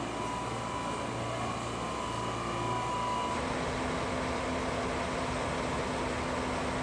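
Standing diesel passenger train idling: a steady engine and air-conditioning hum. The tone changes suddenly about three and a half seconds in, where the idling diesel locomotive is close by.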